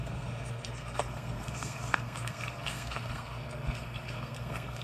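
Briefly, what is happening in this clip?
Hands closing a travel notebook with a suede-like cover, giving soft handling noises and light taps.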